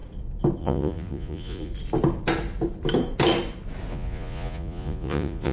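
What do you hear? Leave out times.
A handful of short, sharp metallic clinks and knocks.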